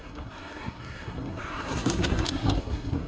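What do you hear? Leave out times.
Mountain bike riding fast down dirt singletrack: wind rushing over the camera microphone and tyres rumbling on the dirt, with clusters of sharp rattling clicks from the bike.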